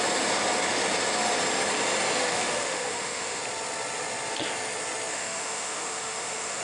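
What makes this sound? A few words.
film projector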